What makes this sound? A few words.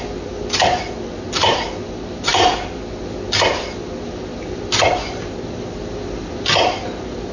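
knife chopping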